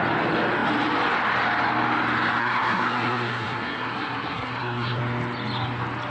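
A road vehicle passing, its noise swelling about a second or two in and then fading, over a steady low hum, with faint bird chirps.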